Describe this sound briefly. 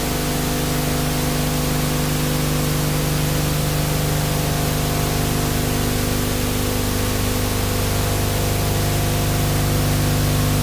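Steady hiss with a low electrical mains hum, unchanging throughout: the background noise of a silent film's video transfer, with no sound from the scene itself.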